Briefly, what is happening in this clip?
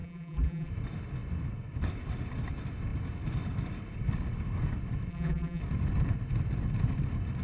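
Wind buffeting the microphone on a moving Honda Forza 125 scooter, mixed with the scooter's engine running at road speed.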